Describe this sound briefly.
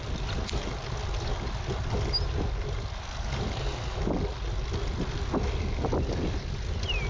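Wind buffeting the microphone of a camera on a moving bicycle: a steady low rumble, with frequent small knocks and rattles from the bike going over the road.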